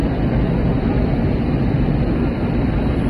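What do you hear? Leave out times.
Steady in-flight cabin noise of an Airbus A320neo during its descent: a low, even rumble of airflow and its Pratt & Whitney PW1100G geared turbofan engines, heard from inside the cabin, with a faint high steady whine above it.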